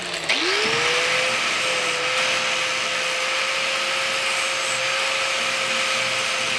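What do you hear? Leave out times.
Corded electric angle grinder with a wire wheel scrubbing a steel truck frame, the motor running at a steady pitch.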